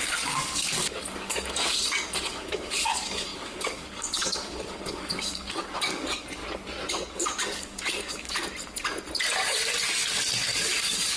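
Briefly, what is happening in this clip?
Kitchen tap running into a stainless steel sink while glass jars and wooden lids are rinsed and handled.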